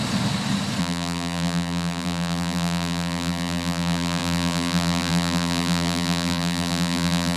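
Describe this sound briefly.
Claas Lexion 7400 combine harvester running while cutting barley: a loud, steady engine and machinery drone with a thin high whine held throughout.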